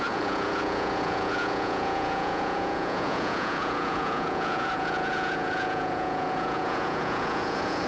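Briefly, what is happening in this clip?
Racing kart engine heard from on board at speed, its pitch rising on the straight and falling as the kart slows for corners.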